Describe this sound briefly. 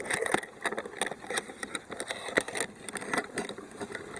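Muffled underwater sound as picked up by a submerged camera: an uneven water rush and gurgle.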